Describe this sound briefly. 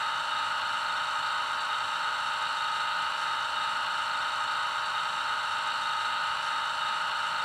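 Class 35 Hymek diesel locomotive engine idling, played by a model's DCC sound decoder through a small 26x14x7 bass-enhanced speaker: a steady, even drone that keeps the same pitch and has no deep bass.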